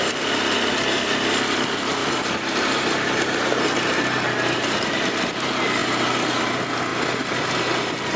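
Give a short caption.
An ATV's engine running steadily as it is ridden along a dirt trail, its pitch wavering a little up and down.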